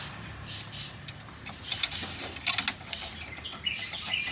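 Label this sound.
bird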